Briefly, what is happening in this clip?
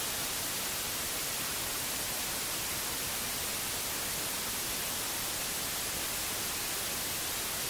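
White noise calibration test signal.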